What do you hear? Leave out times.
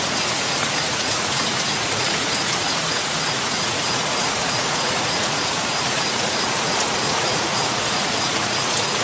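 Steady, even hiss with no distinct events, carrying a faint, high, evenly repeating tone throughout.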